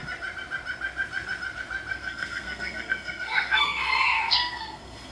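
Red junglefowl rooster crowing once, a short harsh crow of about a second and a half starting a little past the middle. Before it, a rapid, evenly pulsed trill from another animal runs in the background and fades as the crow begins.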